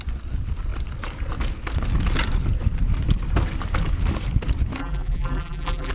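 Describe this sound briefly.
Mountain bike riding down a rocky trail: wind buffets the camera microphone with a heavy low rumble over constant clicking and rattling from the bike and its tyres on rock and dirt.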